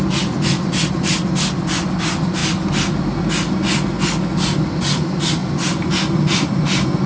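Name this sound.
spray bottle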